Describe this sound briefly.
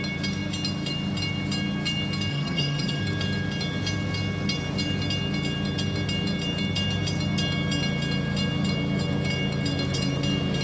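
Steam locomotive's three-chime whistle blowing a chord in the long, long, short, long grade-crossing pattern, each blast sagging in pitch as it opens and closes. Before the whistle comes a long stretch of steady low rumble with a slow pulse.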